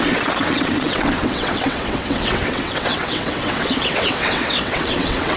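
Footsteps of someone walking on a dirt road, a repeating walking rhythm, with short high chirps scattered over it.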